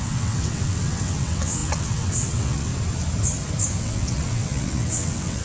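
Outdoor background noise: a steady low rumble with short, high chirps repeating every second or so, and a couple of faint clicks.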